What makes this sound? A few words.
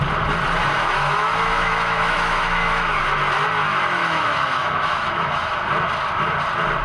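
car engine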